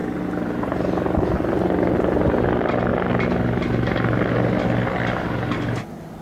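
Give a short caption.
Helicopter flying low overhead.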